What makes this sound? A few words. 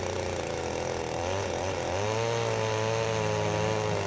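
chainsaw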